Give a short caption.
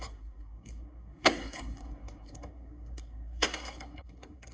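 Hand tools working on an engine's connecting-rod cap.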